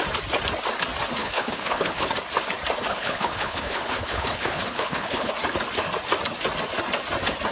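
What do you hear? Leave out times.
Dog pawing fast at the water in a plastic tub, a continuous rapid splashing and slapping of water.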